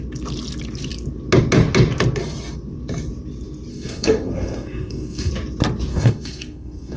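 Spoon stirring thick, creamy macaroni and cheese in a metal pot: wet, sticky squelching with several sharp clinks and scrapes against the pot, the loudest cluster about a second in.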